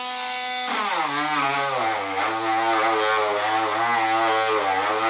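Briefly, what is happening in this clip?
Dremel rotary tool with a sanding drum spinning up to a steady whine.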